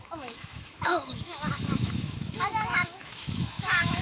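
Voices talking in several short, high-pitched phrases, with pauses between them.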